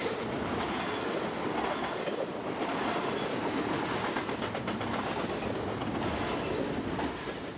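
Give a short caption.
Double-stack intermodal freight cars rolling past close by: a steady loud rumble of wheels on rail with a recurring clickety-clack as wheel sets pass over the track.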